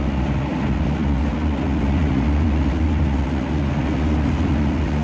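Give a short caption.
Pilot boat's engines running hard under way, with the rush of its wake and wind across the microphone.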